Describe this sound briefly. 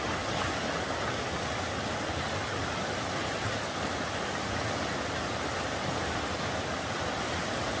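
Fast mountain river rushing over shallow rapids, a steady, unbroken roar of white water.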